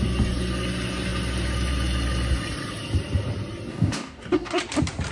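Toilet tank refilling through its fill valve: a steady hiss of water with a low hum, which stops about two seconds in. After a cut, a few clicks and knocks and a door.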